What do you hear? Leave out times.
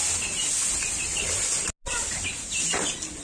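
Yard ambience of birds chirping in many short, quickly repeated notes, with chickens clucking now and then, over a steady high hiss.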